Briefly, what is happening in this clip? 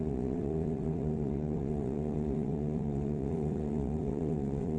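Airbus A320's jet engines droning steadily, heard inside the cabin in the climb after takeoff: a steady hum of several tones over a low rumble.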